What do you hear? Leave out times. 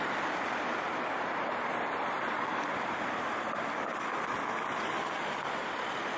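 Steady street traffic noise: cars passing on a city avenue, swelling and easing as vehicles go by.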